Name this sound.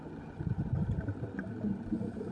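scuba bubbles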